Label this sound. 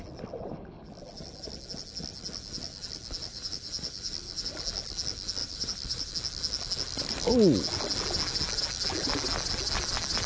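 fishing reel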